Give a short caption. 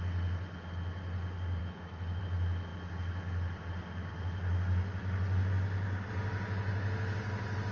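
Southern Pacific diesel locomotives approaching, their engines running with a pulsing low throb that grows louder as they near.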